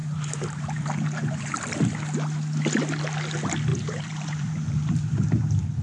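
Small knocks and handling sounds on a fishing kayak, with one sharper knock about two and a half seconds in, over a steady low hum that drops out briefly about one and a half seconds in.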